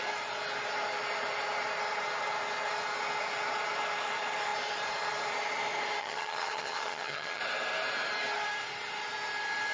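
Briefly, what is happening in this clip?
Handheld heat gun running steadily: blown-air rush with a constant motor whine, aimed at wet epoxy resin to push the white pigment into frothy wave lacing.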